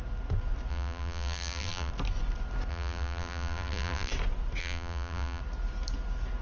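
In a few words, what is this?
handling noise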